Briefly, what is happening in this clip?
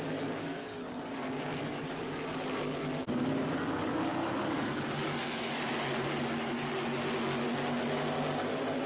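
Modified race cars' V8 engines running hard in a pack around a short oval, their pitch rising and falling as cars pass. The sound jumps abruptly a few times.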